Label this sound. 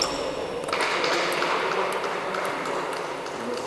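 table tennis ball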